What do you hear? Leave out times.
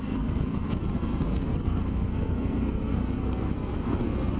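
Yamaha Super Ténéré 1200's parallel-twin engine running steadily at cruising speed.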